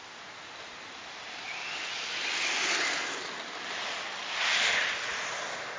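Plastic banana-board skateboard's wheels rolling on asphalt: a rumble that grows as the board approaches and passes close by, louder again about four and a half seconds in as it goes over a bump in the road, then fading.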